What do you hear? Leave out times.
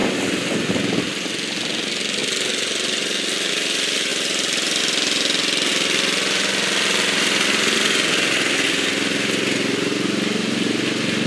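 1983 Bolens G11 lawn tractor's 11 hp Briggs & Stratton engine running steadily while mowing tall grass.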